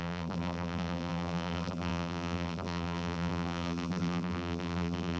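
A 7¼-inch gauge miniature railway train running, with a steady low motor hum and scattered clicks and knocks from the wheels on the track, plus a few short high squeaks.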